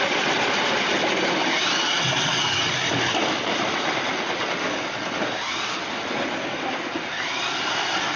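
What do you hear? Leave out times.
Electric motor of a remote-control monster truck whining as it drives, with its big rubber tyres rolling over stone pavers.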